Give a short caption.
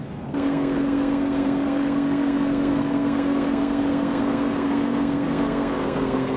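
Motorboat engine running with a steady drone over wind and water noise.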